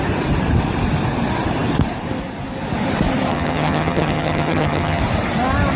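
Floodwater from a flash flood rushing down a wadi: a dense, steady noise heaviest in the low range. Bystanders' voices are faintly heard, mostly in the second half.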